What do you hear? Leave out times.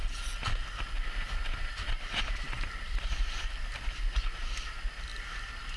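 Wind buffeting the microphone on a boat at sea, a loud, uneven low rumble, with a faint steady whine and scattered small clicks behind it.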